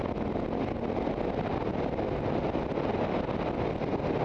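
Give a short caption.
Single-cylinder four-stroke KTM dirt bike engine running under load at trail speed, heard through a helmet-mounted camera with heavy wind buffeting on the microphone.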